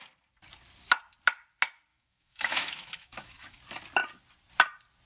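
Dry split firewood clacking as pieces are handled and knocked together, about five sharp, ringing wooden knocks with rustling and scraping of logs between them. The clear ringing knock is the "nice dry sound" of well-seasoned firewood.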